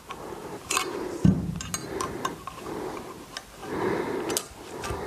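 Irregular light metal clicks as a hex key turns the pointed grub screws of a steering-bearing race puller, tightening them evenly under the lip of the bearing on the steering stem.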